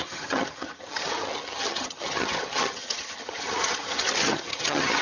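Fabric carrying bag rustling as a large LED ring light is handled and lifted out of it, with a few sharp knocks and taps along the way.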